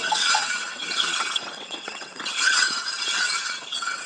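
Many small bells on a horse's Chagu Chagu Umakko festival harness jingling in swells as the decorated harness is shaken and adjusted.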